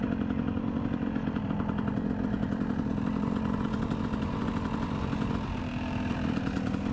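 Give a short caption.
Dirt bike engine running under throttle as the bike is ridden along a trail.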